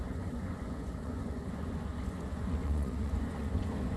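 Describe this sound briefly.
Low, steady rumble of the plough dredger Fastnet Sound's engine as it tows through the channel, with wind buffeting the microphone.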